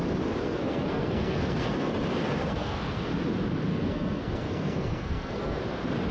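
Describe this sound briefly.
Wind buffeting the microphone over surf washing up the beach, a steady rushing noise throughout.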